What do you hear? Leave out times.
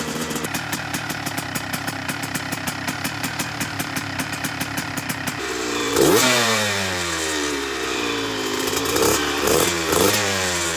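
Honda CR125 two-stroke single-cylinder dirt bike engine running, first at a steady idle.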